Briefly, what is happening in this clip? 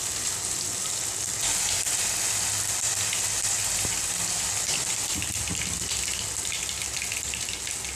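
Cumin and mustard seeds sizzling in hot oil for a dal tempering (tadka): a steady hiss with frequent small pops and crackles as the seeds splutter.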